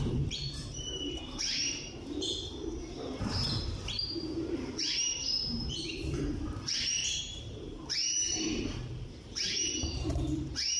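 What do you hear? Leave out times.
Canaries chirping.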